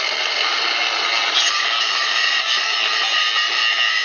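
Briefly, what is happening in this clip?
Angle grinder cutting into steel flat plate clamped in a vise, its motor pitch sagging under load.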